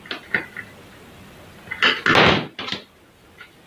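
Small clicks and taps of hand tools and wire being handled on a tabletop, with one louder, sharp clatter about two seconds in, as a tool is picked up or set down.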